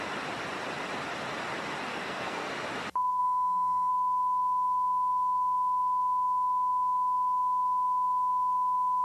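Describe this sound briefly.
A burst of steady static hiss.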